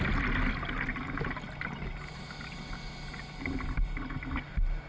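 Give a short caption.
Scuba diver breathing through a regulator underwater.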